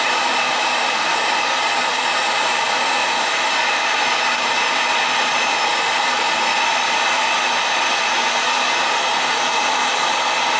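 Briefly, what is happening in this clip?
Electric heat gun running steadily: a constant rush of blown air with a faint steady hum from its fan motor.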